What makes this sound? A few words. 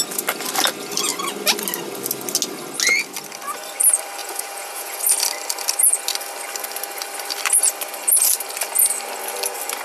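plastic body panel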